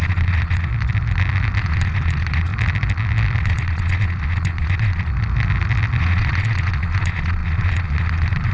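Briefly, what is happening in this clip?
Roller ski wheels rolling over coarse asphalt, a steady loud rumble picked up by a camera mounted on the ski, with faint scattered ticks throughout.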